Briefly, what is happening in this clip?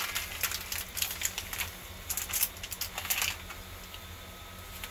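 Crinkling and rustling of plastic candy wrappers and a plastic bag as individually wrapped strawberry marshmallow candies are sorted and one is twisted open, in many short irregular bursts.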